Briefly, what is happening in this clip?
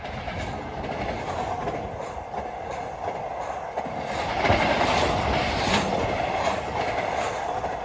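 A fast intermodal freight train's cars passing close by: the steady rush of steel wheels on rail with clickety-clack over the rail joints. The rumble swells and fades several times as groups of wheels go past.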